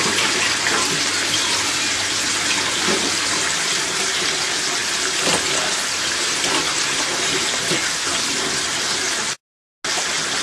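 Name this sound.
frying fish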